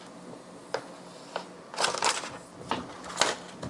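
Paper release liner of a 3M adhesive-backed build sheet crackling and rustling as it is peeled off and handled, in a run of short, irregular crinkles.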